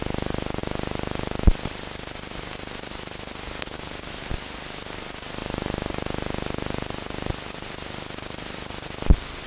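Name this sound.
film noise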